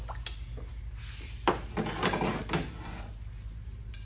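Irregular knocks and clunks of a 6L90E transmission valve body and metal parts being handled and set down on a steel workbench, over a steady low hum.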